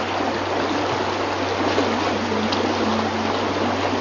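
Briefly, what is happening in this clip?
Shallow, fast creek rushing over rocks: a steady, dense wash of running water.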